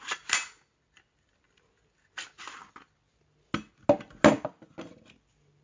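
Clicks and knocks of a KWC CO2 BB pistol and its magazine being handled and set down on a hard table. There is a cluster of clicks near the start, a few more around two seconds in, and then a run of sharper knocks, the loudest about four seconds in, as the pistol is put down.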